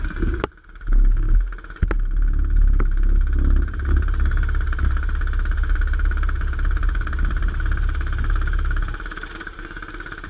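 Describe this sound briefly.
Racing kart engine running at speed, heard from on board the kart.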